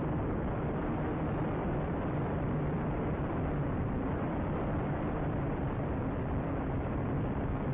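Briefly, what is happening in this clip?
Electric motor and propeller of a Dynam T-28 Trojan RC model plane running steadily in flight, heard from an onboard camera through heavy wind noise.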